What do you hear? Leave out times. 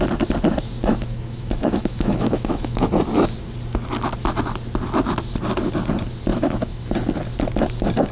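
Ballpoint pen writing on lined paper: an uneven, continuous run of short scratching strokes of the tip across the page, with a steady low hum underneath.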